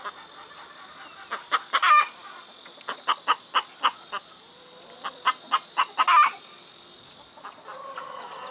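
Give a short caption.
Bird calls.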